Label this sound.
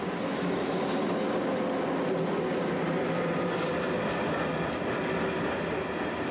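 freight train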